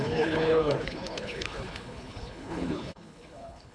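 Voices shouting across a football pitch: one long held shout in the first second, then shorter calls. The sound cuts off suddenly about three seconds in, leaving only faint background.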